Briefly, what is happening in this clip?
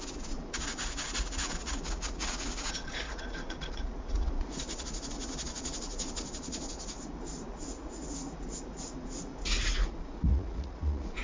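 Flour and cocoa powder sifted through a fine metal mesh sieve into a glass bowl: a scratchy rustle with rapid light taps as the sieve is shaken.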